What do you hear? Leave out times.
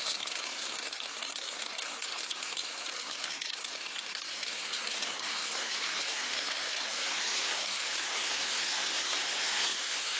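Torrential thunderstorm rain pouring down, a dense steady hiss that swells louder at times.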